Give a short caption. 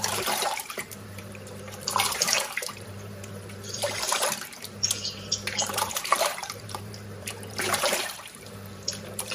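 Small top-loading washing machine agitating its rinse water.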